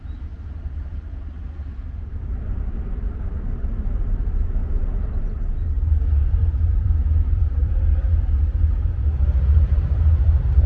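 Low, steady engine rumble that grows gradually louder over the seconds.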